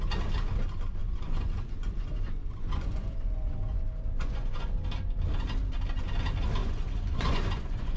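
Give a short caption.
Inside a former route bus as it drives slowly: the diesel engine rumbles low under constant rattling and clicking from the cabin fittings, doors and windows.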